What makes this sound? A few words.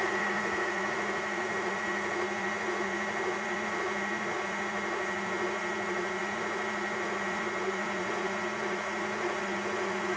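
stand mixer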